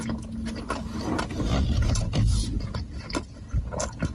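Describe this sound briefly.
A person biting into a Detroit-style coney dog and chewing it: faint, soft chewing with scattered small mouth clicks.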